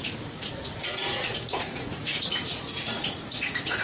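A puri of maida dough deep-frying in hot oil in a metal kadhai: the oil sizzling and crackling with many small irregular spits, livelier from about a second in.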